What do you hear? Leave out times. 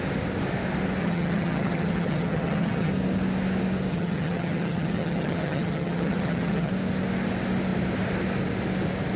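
Ward rotary die cutter line running in production.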